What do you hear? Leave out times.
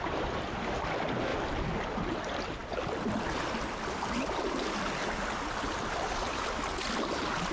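Whitewater river water rushing and splashing around a packraft, a steady noise with irregular louder splashes, with some wind on the microphone.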